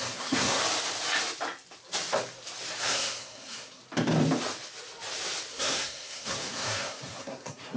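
Plastic packaging rustling and crinkling as parts are unwrapped, with a few knocks of hard plastic parts on a desk. The loudest knock comes about four seconds in.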